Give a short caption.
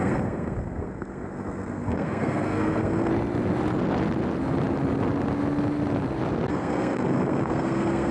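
Wind rushing over the microphone of a moving motorcycle, with the bike's engine running underneath.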